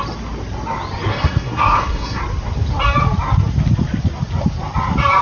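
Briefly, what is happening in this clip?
Chickens clucking.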